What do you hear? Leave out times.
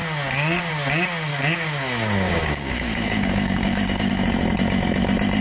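Dolmar PS-7910 two-stroke chainsaw on a 28-inch Sugihara bar cutting through a log round under load. It holds a steady high engine note while the revs dip and recover several times.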